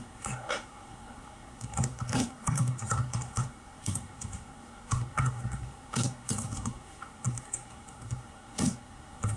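Computer keyboard typing: faint keystrokes in irregular clusters, with short pauses between words.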